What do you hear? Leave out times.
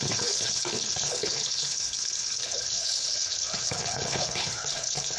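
Blended red chili paste for sambal balado sizzling steadily as it fries in oil in a wok. A few sharp clinks and knocks of a metal spatula against the wok come through.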